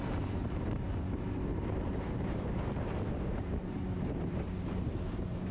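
A small boat's motor running steadily underway, with strong wind buffeting the microphone.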